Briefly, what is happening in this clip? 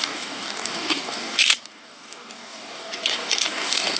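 Macaques moving and handling things in dry leaf litter, giving scattered crackles and rustles.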